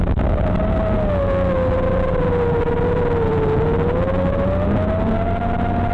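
FPV racing quadcopter's brushless motors and propellers whining under throttle, the pitch dropping sharply about the start as the drone flips, then sagging and climbing again through the flight, over a steady hiss.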